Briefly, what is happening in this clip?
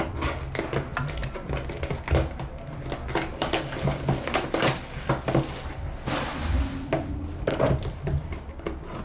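A hockey card box and its wrapping being handled and opened by hand: irregular rustling and crinkling of packaging with many light taps and clicks of cardboard.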